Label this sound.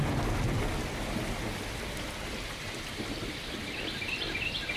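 thunder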